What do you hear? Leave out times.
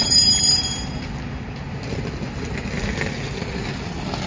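A steady low rumble.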